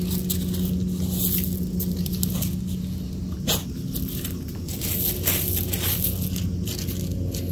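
Pebbles crunching and rattling in irregular bursts as husky puppies paw and nose at the gravel, with a louder crunch about three and a half seconds in. A steady low hum runs underneath.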